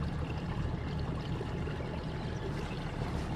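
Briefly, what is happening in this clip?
Kayak travelling across the water under power.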